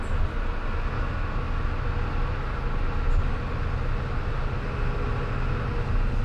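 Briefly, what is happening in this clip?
DO 56 double-decker bus under way, heard from inside: steady engine and road rumble with a faint steady whine. Its running gear is no longer the original H6 technology.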